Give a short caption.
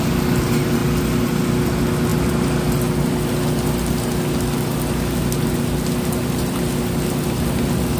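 Steady rain falling.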